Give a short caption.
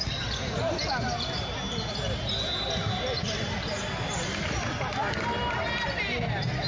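Ball bouncing on a hardwood court during a basketball game in a large echoing gym, with repeated short high squeaks that fit sneakers on the floor. Voices of players and spectators shout throughout.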